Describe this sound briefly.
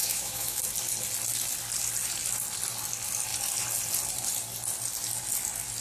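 Jalebi batter deep-frying in hot oil, piped in spirals from a squeeze bottle.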